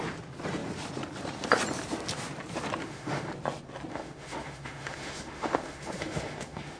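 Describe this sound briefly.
Scuffing footsteps, clothing rustle and scattered knocks as people climb through a rough hole in a concrete wall.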